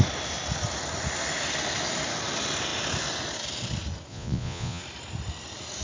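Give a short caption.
Wind rushing over the microphone of a small camera hung from a kite string, with low buffeting knocks, fading away.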